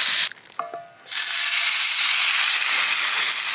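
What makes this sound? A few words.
frying steak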